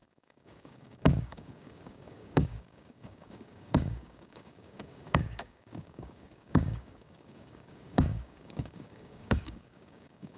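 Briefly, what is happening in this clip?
Rinaldi Calabria axe chopping into a rotted fallen log.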